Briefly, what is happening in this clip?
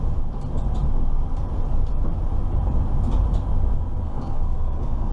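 Steady low rumble of a tram-train heard from inside its driver's cab while running at low speed, with scattered sharp clicks and a faint steady tone on top.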